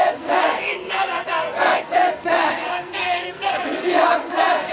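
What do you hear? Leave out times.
A crowd of male student protesters shouting slogans together, many voices loud and continuous.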